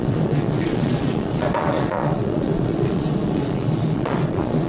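Handheld whiteboard eraser wiping marker off a whiteboard, with a few sharp knocks as it bumps against the board, the loudest a couple of seconds in.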